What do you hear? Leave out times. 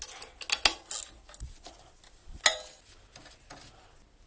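Scattered light clicks and clinks of steel plate and angle pieces being handled and fitted together with gloved hands.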